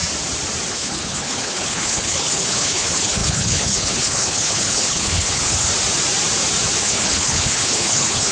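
Steady hiss of wind buffeting the microphone outdoors, with low rumbling gusts about three and a half and five and a half seconds in. No monkey calls.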